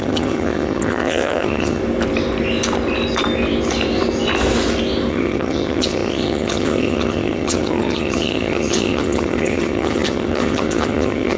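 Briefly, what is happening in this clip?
A person eating rice and dal with her hand: quiet chewing and mouth sounds.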